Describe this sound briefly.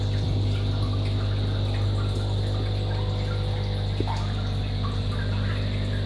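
Aquarium pumps and filtration running.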